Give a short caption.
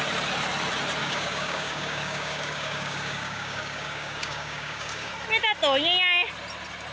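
L36 tractor's diesel engine running steadily under load, pulling a three-disc plough through sugarcane stubble.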